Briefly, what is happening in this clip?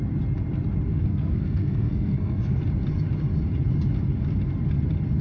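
Steady low rumble of a Boeing 777 airliner heard from inside the cabin while it descends on approach.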